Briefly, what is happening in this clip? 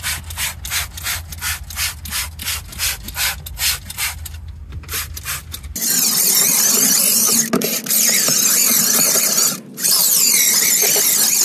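A vacuum hose and wand sucking steadily on carpet with a thin whistle.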